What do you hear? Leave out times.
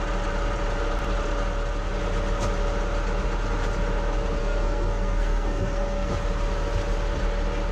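Merlo 42.7 140 TurboFarmer telehandler's diesel engine idling steadily with a steady whine, heard inside the cab with the door open.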